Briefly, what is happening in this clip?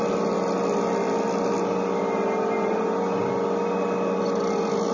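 Hitachi ZX125W wheeled excavator's engine and hydraulics running steadily, heard from inside the cab, with a steady whine that wavers slightly in pitch.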